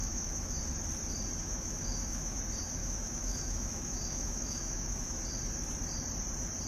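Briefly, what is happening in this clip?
A steady, high-pitched insect-like trill with a fainter, evenly spaced pulse just beneath it, over a low hum.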